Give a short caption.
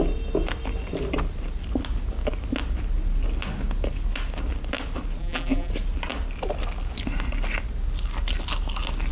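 Close-miked chewing of a mouthful of nori-wrapped sushi roll topped with orange fish roe: an irregular run of sharp wet clicks and small crunches.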